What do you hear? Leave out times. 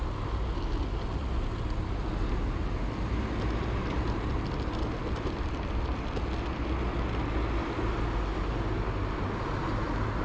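Road traffic passing along a city street, heard from a moving bicycle, with a steady low rumble throughout.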